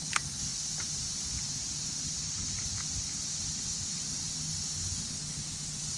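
Steady high-pitched insect chorus, a continuous shrill hum from the marsh, with a single sharp click about half a second in.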